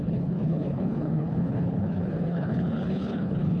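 Engines of several 2-litre banger race cars running together in a steady, loud drone as the cars circulate on the track.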